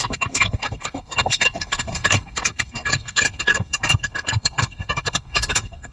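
Ratcheting wrench clicking as it works two jam-locked nuts on an engine cylinder stud back and forth, to loosen the stud after soaking it in penetrating oil. The sound is many sharp clicks in uneven runs, with small metal clinks.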